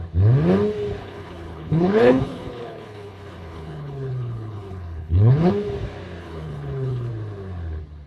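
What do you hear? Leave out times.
Infiniti Q60's 3.0-litre twin-turbo V6 (VR30DDTT) free-revving through an MBRP cat-back exhaust while the car stands still. About nine sharp throttle blips, mostly in pairs, each shooting up quickly and falling back to idle.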